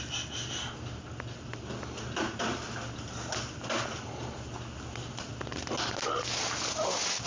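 Phone handling noise: scattered small clicks and knocks, then a loud rubbing and scraping burst near the end as the phone is moved.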